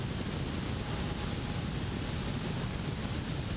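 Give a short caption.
Steady rush of air over the microphone of a camera mounted on a glider's wing in flight: an even, low-heavy wind noise that does not change.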